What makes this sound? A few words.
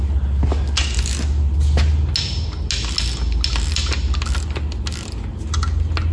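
ratchet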